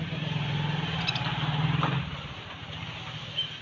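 A low, steady engine-like hum, loudest in the first two seconds and then easing off, with a faint bird chirp near the end.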